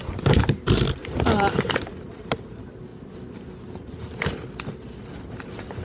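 Rustling and sharp clicks from handling close to the microphone, bunched in the first second or so with a few single ticks later, and a brief sound from her voice about one and a half seconds in.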